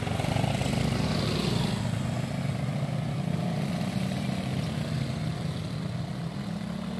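A motor vehicle's engine running close by, loudest about half a second in and slowly fading away.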